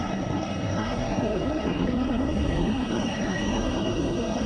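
Steady jet-airliner noise on the apron: a loud rushing rumble with a high, steady whine of several held tones.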